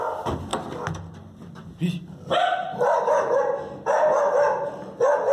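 A dog barking in repeated loud bursts, starting about two and a half seconds in. Before that there are a few handling clicks.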